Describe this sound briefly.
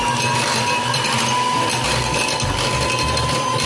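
Panasonic electric hand mixer running steadily, its beaters whisking eggs in a glass bowl. A steady motor whine that rises very slightly in pitch.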